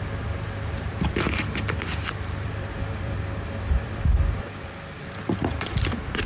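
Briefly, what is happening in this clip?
Boxed Zippo lighters and their packaging being handled: three clusters of light clicks and rattles.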